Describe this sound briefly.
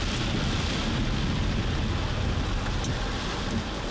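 Heavy thunderstorm rain falling steadily, with a continuous low rumble underneath.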